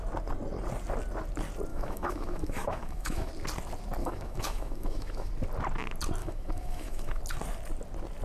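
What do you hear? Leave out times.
Close-miked chewing of a handful of rice and cooked leafy greens eaten by hand, full of wet mouth clicks and smacks.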